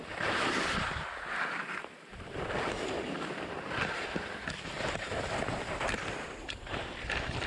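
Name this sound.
skiing wind noise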